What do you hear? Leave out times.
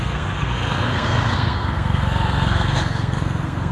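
Road traffic: cars and motorbikes passing by, a low rumble that swells and fades several times.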